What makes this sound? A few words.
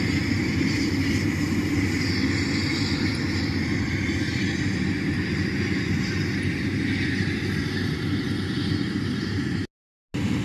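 combine harvester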